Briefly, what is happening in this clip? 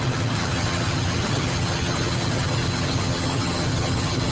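A steady low machine hum, unchanging throughout.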